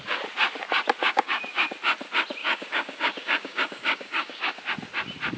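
Bee smoker's bellows pumped rapidly, giving short breathy puffs of air and smoke about four times a second, with a low rumble starting near the end.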